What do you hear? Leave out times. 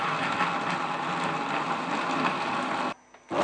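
Orpat 1200 W mixer grinder motor running at full speed, mincing raw meat in its steel jar.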